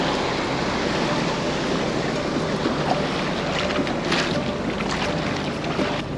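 Wind rushing over the microphone and water washing along the hull of a small sailing dinghy under way, with a few sharper slaps of water against the hull around the middle.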